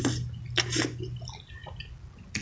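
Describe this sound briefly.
A person chewing a mouthful of spaghetti close to the microphone.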